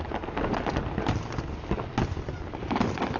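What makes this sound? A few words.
fireworks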